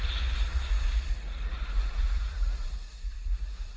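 Gusty wind buffeting the microphone of a camera carried by a downhill skier, with the hiss of skis sliding over snow that eases off about halfway through.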